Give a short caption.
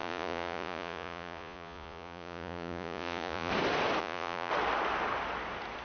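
Ocean surf.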